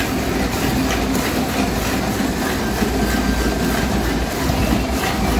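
A cow being milked by hand, with milk squirting in strokes into a steel bucket over a steady low hum.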